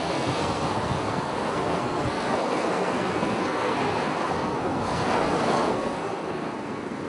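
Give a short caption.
Bay of Bengal surf, shallow waves washing in and breaking.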